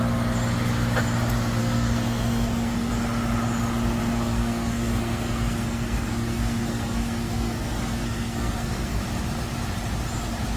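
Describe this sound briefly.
A motor vehicle's engine runs steadily at idle with a low hum.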